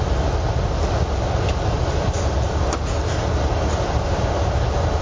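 Steady blower noise of a laminar airflow cabinet: a constant low rumble with a hiss of moving air. A few faint clicks of steel forceps and scalpel touching the work surface.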